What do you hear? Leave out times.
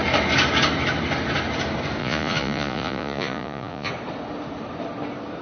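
A passenger train drawn by a diesel locomotive comes slowly into a station.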